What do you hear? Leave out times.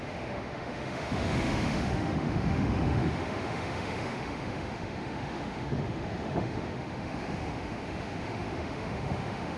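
Heavy surf breaking and washing up against a sand bank.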